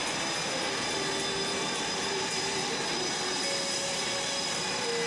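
Electric ducted-fan jet of an FMS F/A-18 RC model running at power as it rolls down the runway: a steady high whine over a rushing airflow.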